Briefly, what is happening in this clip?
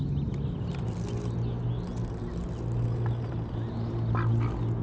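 White domestic duck quacking.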